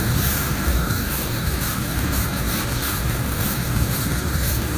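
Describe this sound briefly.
A 2000 W fiber laser cutting stainless steel sheet.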